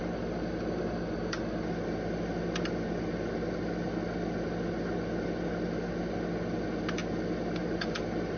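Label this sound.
computer keyboard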